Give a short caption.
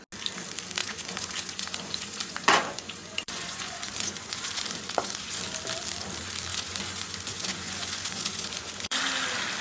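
Hot oil in a steel karahi sizzling steadily as ginger paste and onions fry and are stirred with a wooden spatula, with a few sharp knocks of the spatula against the pan.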